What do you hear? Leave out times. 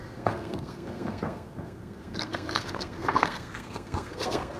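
Paper pages of a ring binder rustling and flapping as they are turned one after another by hand, in faint irregular bursts with a few louder flaps scattered through.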